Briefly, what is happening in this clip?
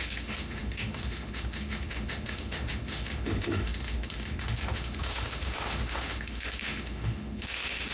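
Block of cheese being grated on a stainless-steel box grater.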